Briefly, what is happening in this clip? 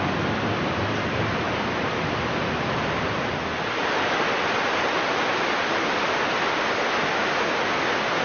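Water pouring down the granite walls of a 9/11 Memorial reflecting pool.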